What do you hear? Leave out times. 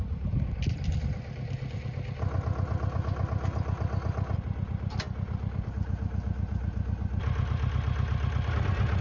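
Small tractor's engine running steadily while it pulls a cultivator through garden soil.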